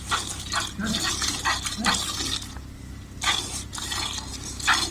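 Milk squirting from a cow's teats into a plastic bucket during hand milking: short squirts, two or three a second, one with each pull, with a brief pause about halfway through.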